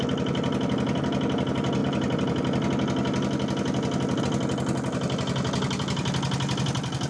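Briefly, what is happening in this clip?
A boat's engine running steadily underway, a constant low drone that does not change in speed.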